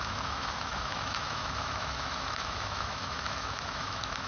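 Eggs cooking in the heated wells of a Grillo-400 four-hole electric egg roll machine: a steady sizzling hiss with two sharp pops, one just over a second in and another about two and a half seconds in.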